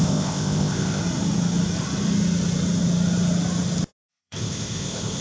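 Steady engine-like drone with a low hum, like a motor running nearby. It cuts out completely for about half a second some four seconds in, then resumes.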